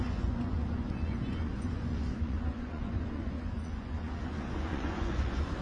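Steady low rumble of road traffic, with no distinct passing vehicle or other event standing out.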